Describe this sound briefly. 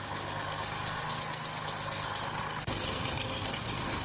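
Tractor diesel engine running steadily to drive a trailer-mounted mustard oil expeller as it presses mustard seed, with the machine's steady mechanical hum.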